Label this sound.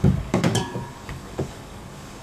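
dough sheeter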